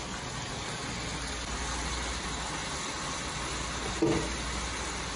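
Steady sizzle and hiss of chicken pieces frying in a pan, with a pot of pasta water boiling alongside. About four seconds in there is a single sharp clink with a short ringing tail.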